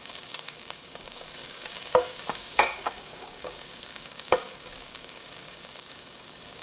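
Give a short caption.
Diced Chinese sausage sizzling in oil in a nonstick wok, being fried until crunchy and a little burnt.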